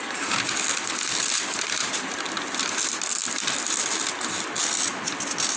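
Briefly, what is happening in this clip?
Scissors snipping through a glossy magazine page, with many short clicks of the blades and the paper crinkling and rustling as it is handled and turned.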